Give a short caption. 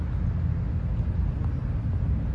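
Steady low outdoor rumble of city ambience, with no distinct event standing out.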